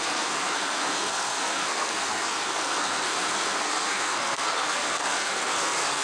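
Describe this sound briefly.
Fast-flowing stream water rushing steadily.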